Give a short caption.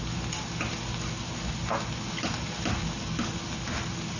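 Two forks clinking and scraping irregularly against a crock pot while shredding cooked chicken breast in its juice.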